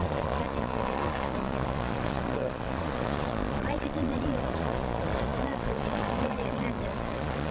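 Steady outdoor street noise, a low rumble and hiss like passing traffic, with a few brief, faint snatches of voice.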